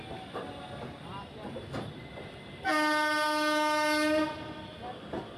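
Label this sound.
train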